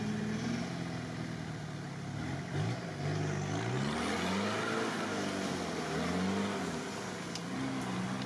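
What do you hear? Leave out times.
Modified UAZ-469 engine revving up and down repeatedly under load as it pushes through deep mud on big mud tyres, with the tyres churning and slopping through the mud.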